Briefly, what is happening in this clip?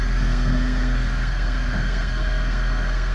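Pushback tug's engine running steadily under load as it pushes a jet airliner back by its towbar. A deep, even rumble with a constant hum over it.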